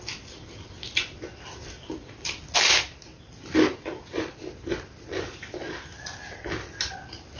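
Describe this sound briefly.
Close eating sounds: chewing, lip-smacking and crunching as a meal is eaten by hand, in irregular short smacks and clicks.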